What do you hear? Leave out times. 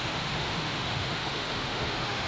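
Stream water running steadily over rocks, an even hiss with no pauses.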